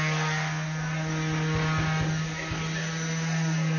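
A woodshop power tool's electric motor running with a steady hum, one even tone with many overtones. A few dull low thumps come about two seconds in.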